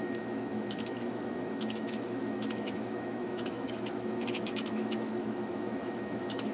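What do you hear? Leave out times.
Torque wrench ratcheting and clicking in short runs as the cylinder head bolts are tightened, over a steady loud mechanical hum.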